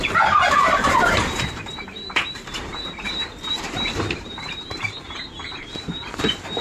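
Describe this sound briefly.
Golden pheasants stirring in a wire-mesh aviary.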